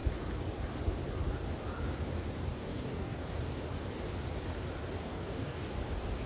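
Insects trilling steadily: one continuous, high-pitched, fast-pulsing buzz.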